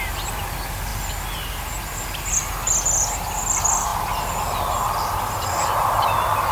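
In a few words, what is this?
birds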